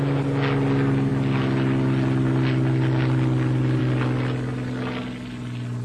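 Propeller aircraft's piston engine droning steadily in flight, a constant hum that fades away near the end.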